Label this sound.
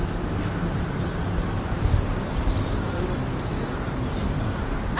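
crow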